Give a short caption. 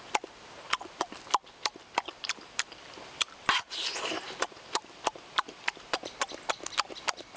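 Close-miked mouth sounds of a man eating a juicy peeled citrus fruit.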